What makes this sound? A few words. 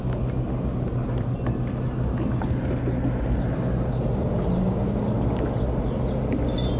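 boat motor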